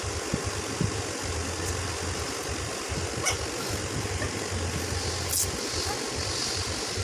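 A low mechanical hum with a steady hiss, like a fan or motor running, with a sharp click about three seconds in and a brief hiss about two seconds later.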